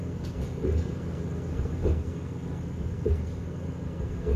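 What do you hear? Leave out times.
City bus running at highway speed, heard from inside the cabin: a steady engine hum and road noise.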